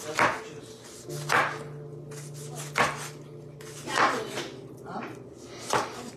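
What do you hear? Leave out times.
Kitchen knife chopping vegetables on a wooden cutting board.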